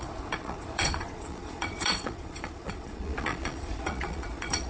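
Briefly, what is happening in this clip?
Boiled pork drumsticks being mixed with seasoning by hand in a ceramic dish: scattered knocks and clinks of meat and bones against the dish.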